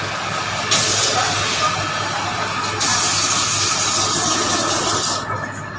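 Water running from a tap into a container, getting louder in two steps as it fills, and shut off about five and a half seconds in.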